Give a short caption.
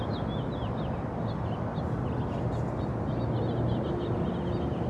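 Outdoor ambience: small birds chirping over a steady low rumble.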